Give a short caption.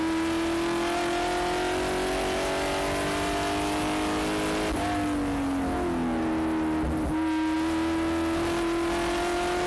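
In-car sound of a Spec Corvette's V8 racing engine under hard acceleration.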